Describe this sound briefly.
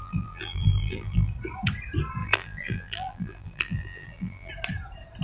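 Close-up chewing of a mouthful of steamed bun and fried onions.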